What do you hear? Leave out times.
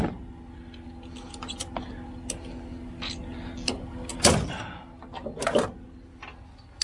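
Scattered knocks and clunks of gear being handled.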